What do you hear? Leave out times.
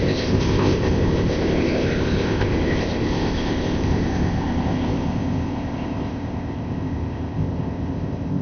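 Freight train of covered hopper cars rolling past close by: a loud, steady rumble of steel wheels on rail.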